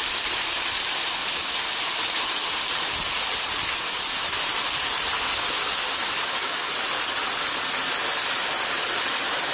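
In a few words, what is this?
waterfall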